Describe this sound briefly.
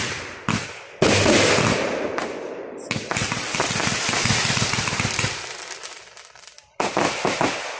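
A backyard fireworks finale of consumer cakes and aerial shells going off. First comes a quick series of booms.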